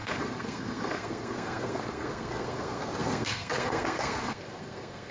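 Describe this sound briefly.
Skateboard clacking and knocking on concrete pavement.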